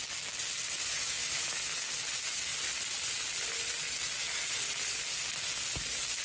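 Floured white fish fillets sizzling steadily as they fry in oil in a nonstick pan. In the second half, a plastic spatula moves the fillets, with a few light clicks and a soft knock about five and a half seconds in.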